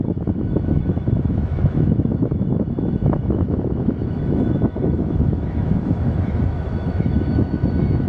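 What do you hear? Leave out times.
Amtrak GE P40DC diesel locomotive approaching from a distance, a steady low rumble with a constantly fluttering roar.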